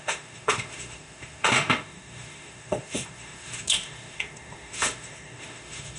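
Knife and peeled melon pieces knocking and scraping on a plastic cutting board: a string of separate short knocks, the loudest about one and a half seconds in.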